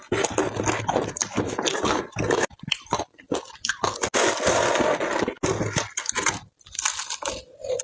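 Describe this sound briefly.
Ice being chewed up close to the microphone: loud, dense crunching and crackling of shaved ice and chunks of frozen ice, with short pauses between mouthfuls.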